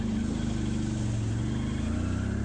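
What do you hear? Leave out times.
ATV engine heard close from a camera on the machine, its pitch rising and falling over and over as the throttle is opened and eased off, with a few brief knocks from the ride.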